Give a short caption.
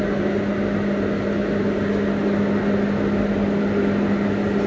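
Steady mechanical hum of a running appliance such as a fan.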